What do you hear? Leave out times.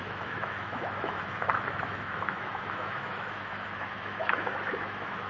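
Koi crowding and splashing at the pond surface while feeding: a run of small, irregular splashes and plops over a steady background hiss and low hum.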